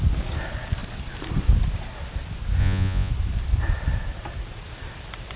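Wind buffeting the microphone of a camera on a moving bicycle, a gusty low rumble that swells and fades. Behind it, a faint high insect trill from the roadside fields pulses about four times a second.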